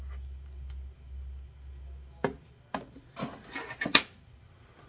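Hands fiddling with a small eyeshadow palette compact, a few clicks and scrapes as it is pried at without opening: it is taped shut. A short loud burst comes near the end.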